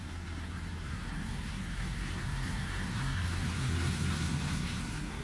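A pickup truck's engine running as it drives through ankle-deep floodwater, its wheels throwing up splashing water. The sound builds as it approaches, is loudest about three and a half seconds in as it passes, then fades.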